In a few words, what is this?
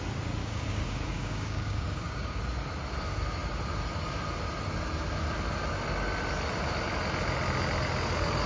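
bus engine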